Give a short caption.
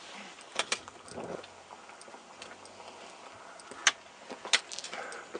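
Footsteps and scuffs on bare limestone rock, heard as scattered sharp clicks and knocks.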